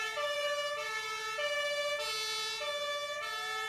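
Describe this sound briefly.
Several fire engine sirens sounding at once.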